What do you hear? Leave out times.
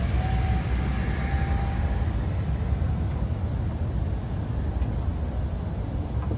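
A few sharp clicks and knocks of a screwdriver tightening hose clamps on a heater coolant hose, over a steady low background rumble.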